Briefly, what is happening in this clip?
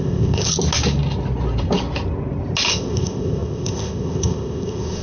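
Small steel parts of a dismantled car oil filter clicking and scraping against each other as they are handled and fitted together by hand.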